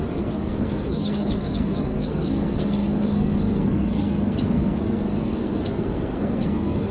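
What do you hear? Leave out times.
Outdoor background sound of small birds chirping in quick trills, in several bursts.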